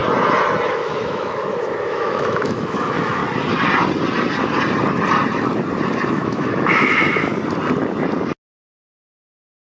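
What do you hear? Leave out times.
JetCat 200 gas turbine of a BVM Ultra Bandit model jet, a steady turbine whine and rush as the jet takes off and flies around.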